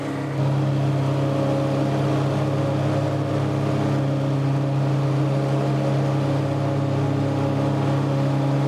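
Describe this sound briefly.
Tractor engine running steadily at working speed while it pulls and drives a 12-foot Woods Turf Batwing rotary mower through thick, damp grass, working near the limit of its horsepower.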